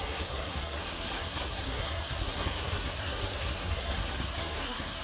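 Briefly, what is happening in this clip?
Seljalandsfoss waterfall's falling water, a steady, unbroken rush with a strong low rumble.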